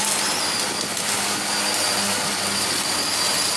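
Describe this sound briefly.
Electric arc welding: the arc's steady crackling hiss, with a steady low hum underneath.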